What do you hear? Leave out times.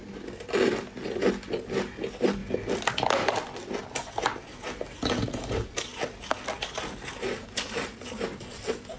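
Frozen shaved ice crunching between the teeth as chunks are bitten off a block and chewed, with dense, irregular crackling crunches throughout.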